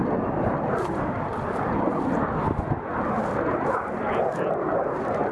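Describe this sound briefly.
Jet engine of a Saab JAS 39 Gripen (a single Volvo RM12 turbofan) running at high power on takeoff: a loud, steady, rushing roar.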